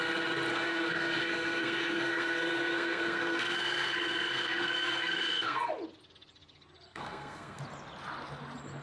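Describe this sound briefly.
Electric meat grinder running under load, grinding meat and onion with a steady motor whine.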